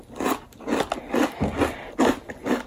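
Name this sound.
potato chip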